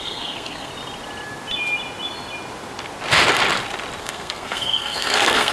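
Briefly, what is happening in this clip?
Footsteps on the forest floor and rustling of a blanket being straightened on the ground.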